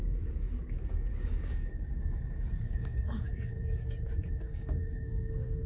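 Moving passenger train heard from inside the car: a steady low rumble of the running train, with a faint high steady whine coming in about one and a half seconds in.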